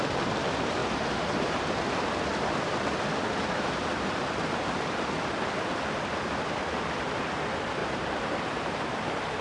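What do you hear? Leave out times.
Steady rush of a rocky mountain creek spilling over boulders and small cascades.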